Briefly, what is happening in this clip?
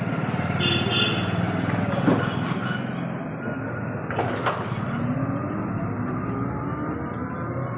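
Rickshaw heard from inside while it drives along a street: a steady low running rumble with slow rising whines as it gathers speed, and a few sharp knocks and rattles from the body.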